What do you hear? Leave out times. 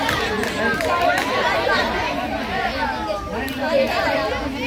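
Overlapping chatter of a group of girls' voices, several talking over one another at once.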